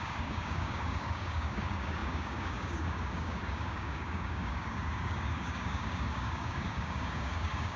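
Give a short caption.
Freight train tank cars rolling past: a steady low rumble of steel wheels on the rails, with a few faint clicks.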